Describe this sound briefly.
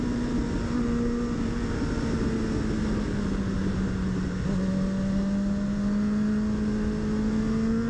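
Suzuki Bandit 600's inline-four engine and exhaust heard from the rider's seat while riding, with wind noise.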